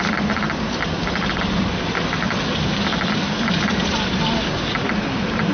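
Outdoor background: a steady low hum, with short clusters of quick, high clicking chirps recurring irregularly about every half second.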